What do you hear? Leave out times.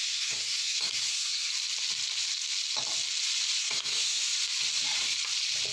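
Prawns and green chillies sizzling in hot oil in a large wok, a steady hiss, while a metal spatula stirs them with irregular scrapes and knocks against the pan. They are being fried until the chillies wilt.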